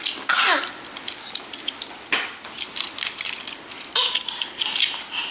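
A toddler's breathy huffs and short vocal bursts as he plays, with scattered light clicks and taps.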